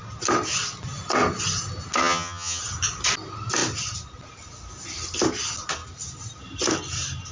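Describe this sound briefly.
Kitchen knife chopping cleaned fish into pieces on a wooden chopping board.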